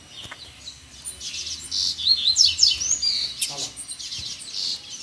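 Coleiro (double-collared seedeater) singing a quick run of high chirps and rising and falling whistled notes, densest from about one and a half to three seconds in.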